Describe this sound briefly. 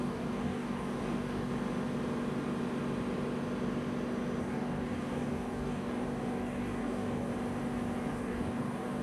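ÖBB Railjet electric train standing at the platform, its equipment giving off a steady electric hum made of several even tones that do not change.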